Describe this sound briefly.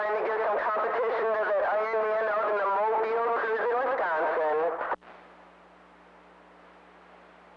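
CB radio receiver hissing with static and a faint hum.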